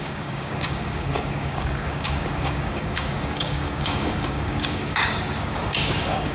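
Close-up chewing of crisp stir-fried water spinach stems: sharp, irregular crunching clicks about two a second over a low steady hum, with a louder burst right at the end.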